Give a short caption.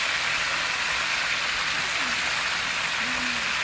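Fish frying in a pan of hot oil: a steady, even sizzle of bubbling oil.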